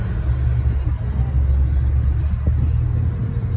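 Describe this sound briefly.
A Jeep engine runs steadily at low road speed with a low drone, under wind and tyre noise.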